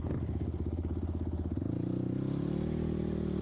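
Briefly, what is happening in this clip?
ATV engine running under way, its revs rising and falling with the throttle several times.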